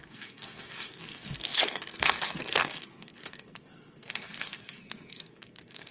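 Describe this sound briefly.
Foil baseball card pack wrappers crinkling and tearing as they are ripped open by hand, in irregular spells that come and go.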